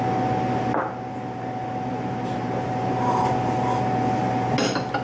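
A few sharp knocks or clicks on a hard surface, one about a second in and two close together near the end, over a steady high electrical hum in the room.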